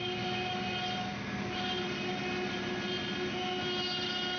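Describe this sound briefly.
RK3020 CNC stone router's spindle cutting a stone slab.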